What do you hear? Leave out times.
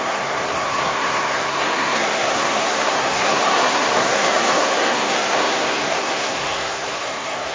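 Jet airliner noise, a rushing roar under surf and wind on the microphone.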